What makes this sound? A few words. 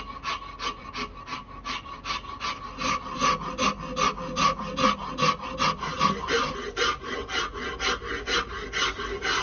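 file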